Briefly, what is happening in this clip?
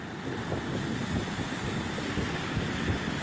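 Wind buffeting the phone's microphone in irregular gusts, over the wash of small waves breaking on the shore.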